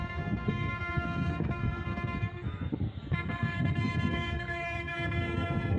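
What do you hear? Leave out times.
Vehicle horn on the street below.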